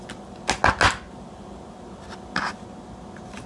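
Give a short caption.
Metal fork scraping and tapping against an aluminium foil pan while eating.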